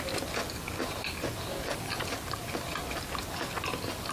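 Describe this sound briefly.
Close-miked chewing and biting of crispy fried shrimp, shells included: a steady run of irregular sharp crunches and crackles.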